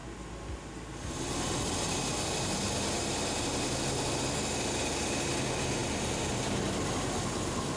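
Mercedes 450SL's 4.5-litre V8 engine running loud and steady with a strong hissing rush, heard close up in the engine bay. It comes in suddenly about half a second in and is running on an improvised choke, a Golf 2 heater valve worked by a cable.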